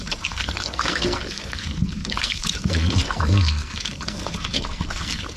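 Shallow water being worked by hand, splashing and trickling in many small, irregular splashes.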